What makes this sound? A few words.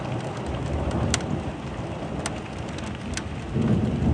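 thunderstorm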